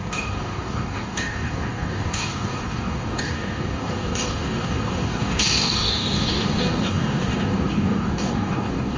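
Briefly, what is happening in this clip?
Live-steam miniature locomotive running.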